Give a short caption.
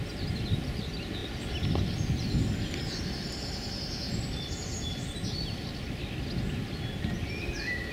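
Songbirds singing: scattered short chirps and a couple of brief high trills, over a steady low outdoor rumble.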